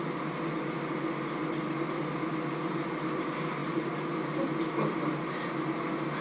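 A steady hum and hiss, with a few faint high crackles about halfway through and near the end.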